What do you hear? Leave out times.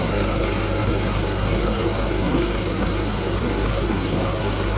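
Engine-driven air compressor running steadily while it feeds the air hose that is inflating a semi-trailer tire.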